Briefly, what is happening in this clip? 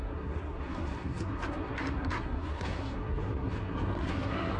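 Tennis rally: a series of sharp pops of tennis balls struck by rackets and bouncing on the court.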